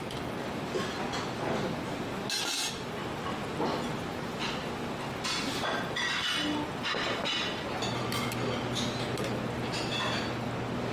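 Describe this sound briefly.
Metal utensils clinking and knocking against dishes in a string of separate light clinks.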